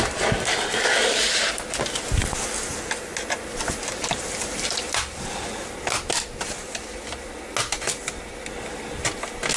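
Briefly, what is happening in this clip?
Bottom cover of a Dell Latitude 5520 laptop being pried off with a pry tool: irregular sharp clicks and snaps as its clips release one by one, with a brief scrape, over a faint steady hum.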